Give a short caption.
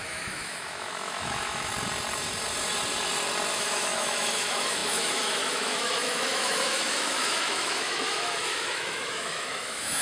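Radio-controlled scale model helicopters in flight: a steady whine from engine and rotors whose pitch slowly falls and rises as they manoeuvre.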